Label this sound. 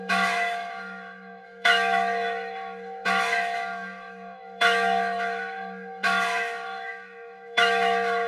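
church bell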